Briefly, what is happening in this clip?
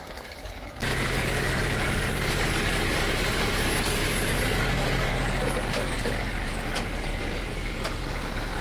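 Diesel engines of a backhoe loader and farm tractors running.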